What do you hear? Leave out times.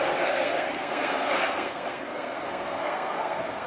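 Turboprop engines of a twin-engine, high-wing cargo plane running as it moves down the runway away from the listener.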